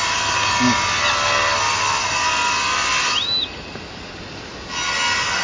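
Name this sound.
drone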